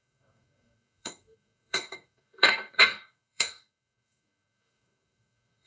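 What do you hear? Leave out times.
A metal spoon clinking against a cut-glass bowl while scooping strawberry jam.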